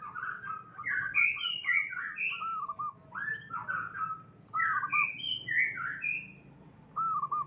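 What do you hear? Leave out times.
Zebra dove (perkutut) cooing.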